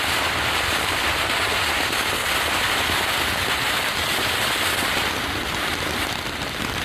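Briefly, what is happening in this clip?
Cutting Edge Night Owl firework fountain burning.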